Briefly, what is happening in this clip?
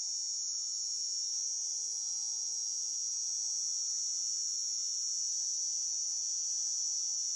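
Cicada singing: a continuous, steady, high-pitched buzz that holds at an even level without a break.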